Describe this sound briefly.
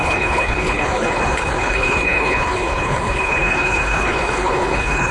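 Steady high-pitched tone over a whirring rush from the BMW Vision Next 100 concept car as its steering wheel extends out of the dashboard for driving mode.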